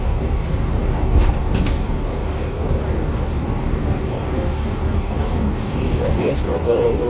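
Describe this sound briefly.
Engine of a Gillig Advantage LF low-floor transit bus running steadily while the bus moves slowly, heard from inside the driver's cab as a continuous low drone.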